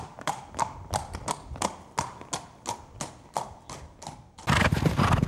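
Sampled recording of a horse's hooves clip-clopping at a walk, about three hoof-falls a second, then a louder, rough burst of noise about four and a half seconds in.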